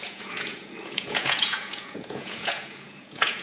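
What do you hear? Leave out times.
Hands kneading and squeezing minced pork belly and shoulder, mixed with salt and spices, in a stainless steel bowl.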